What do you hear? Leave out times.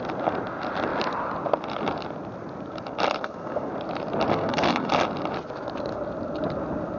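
Road and wind noise from a vehicle moving along a road.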